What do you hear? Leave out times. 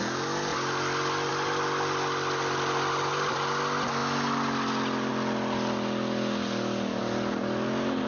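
A car doing a burnout: the engine is revved up and held at high revs while the rear tyres spin and squeal.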